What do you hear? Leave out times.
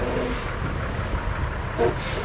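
Komatsu D68E bulldozer running under load while it pushes soil, with repeated clanks from its tracks and blade.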